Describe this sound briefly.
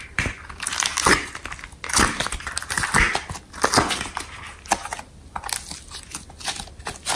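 Soft modelling clay being peeled from a thin plastic piping bag and torn apart by hand, with crinkling and tearing in fits of crackling.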